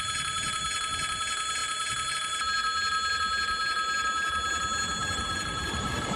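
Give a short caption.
Railway level-crossing warning bell ringing in a rapid, even rhythm.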